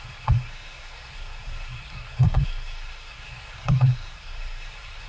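Computer mouse button clicks: single clicks at the start and about half a second in, then two quick double clicks a second and a half apart, over a faint steady electrical hum.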